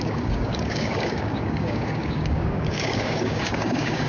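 Steady low rumble of river current with wind on the microphone, and a few light clicks about three to four seconds in.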